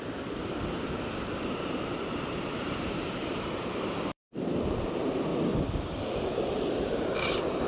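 Surf breaking on a beach, heard as a steady rushing wash with wind buffeting the microphone. The sound cuts out completely for a split second about halfway through, and a short high hiss shows up near the end.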